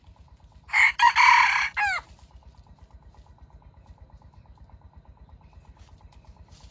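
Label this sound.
rooster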